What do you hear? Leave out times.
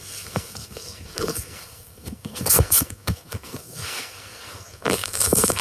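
Fleece blanket rustling and scraping in short bursts as it is handled close to the microphone.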